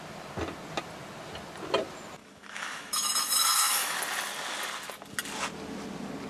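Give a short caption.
Small clicks and knocks as a compact rice cooker's lid and inner pot are handled.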